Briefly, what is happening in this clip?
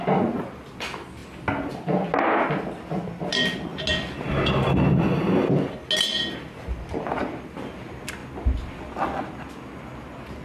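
Cast iron cookware being handled on a wooden table: a run of knocks and clanks, a few ringing briefly.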